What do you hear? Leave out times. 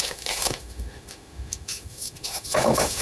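Tarot cards being handled and laid out on a satin cloth: repeated bursts of card stock rustling and sliding.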